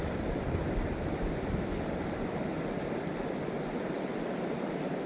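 Steady rushing of river current flowing past, with wind rumbling on the microphone.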